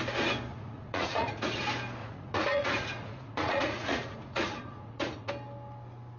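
A popcorn scoop scraping and knocking against the perforated metal screen of a popcorn machine cabinet as popped corn is pushed forward, in about seven strokes roughly a second apart that stop a little after halfway. A steady low hum runs underneath.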